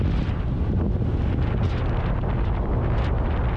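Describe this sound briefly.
Loud, steady wind buffeting the microphone of a moving motorcycle, with the rumble of the ride underneath.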